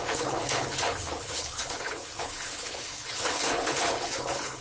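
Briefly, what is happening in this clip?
A wooden spatula stirring and scraping thick, nearly dry gajar ka halwa around a steel kadhai in a run of quick, uneven strokes. The halwa has dried down and is stirred constantly to keep it from sticking and burning.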